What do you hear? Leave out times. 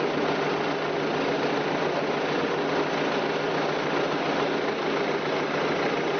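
An engine running steadily at an unchanging pitch, with no breaks or knocks.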